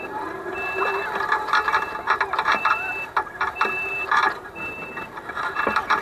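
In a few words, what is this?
mobility scooter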